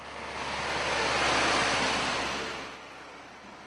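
A rushing noise with no pitch or rhythm, swelling over about a second and a half and fading away by about three and a half seconds in.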